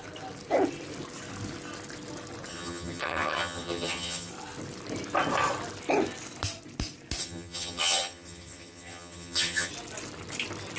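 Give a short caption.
Eggs being cracked onto a ceramic plate amid utensil clinks: scattered taps, clinks and short scrapes.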